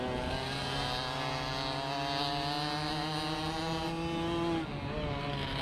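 Racing moped's small two-stroke engine running hard at high revs. Its pitch climbs steadily, dips sharply about four and a half seconds in, and then climbs again.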